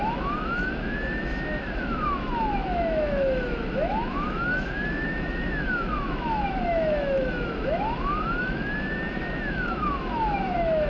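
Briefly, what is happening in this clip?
Police car siren in a slow wail.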